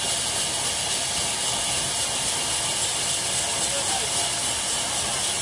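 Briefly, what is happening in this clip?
Belt-driven vertical band saw at a log sawmill running, giving a loud, steady hiss.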